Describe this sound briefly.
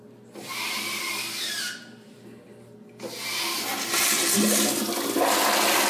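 Crane Hymont toilet flushing through its flushometer valve.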